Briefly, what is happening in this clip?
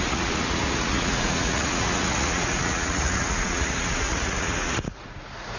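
Floodwater pouring over a concrete spillway weir, a steady rushing noise.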